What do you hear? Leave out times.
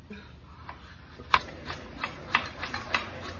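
Chef's knife chopping garlic and carrots on a cutting board.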